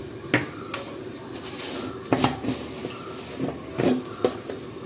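About half a dozen light, separate knocks and clicks of plastic spice jars being put down, picked up and opened on a kitchen counter.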